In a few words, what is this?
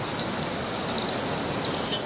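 insects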